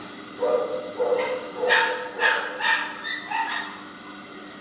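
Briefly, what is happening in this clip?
Dogs barking intermittently, in short single barks and quick clusters of several, over a faint steady hum.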